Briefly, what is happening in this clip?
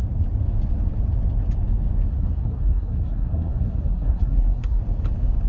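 Car cabin noise while driving on snowy roads.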